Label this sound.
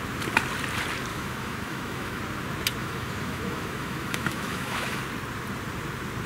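splash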